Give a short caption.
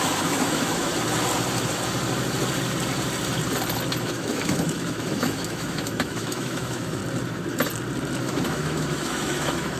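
Land Rover Defender's engine running as it drives over a rough, rutted off-road track, heard from inside the cab, the engine note rising and falling a little. A few sharp knocks and rattles from the vehicle over bumps.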